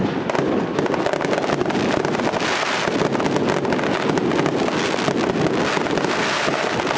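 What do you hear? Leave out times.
Fireworks finale barrage: a loud, continuous wall of overlapping firework explosions.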